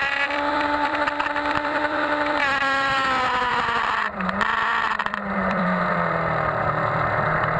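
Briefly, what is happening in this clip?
2001 Yamaha YZF-R1's inline-four engine running hard at speed.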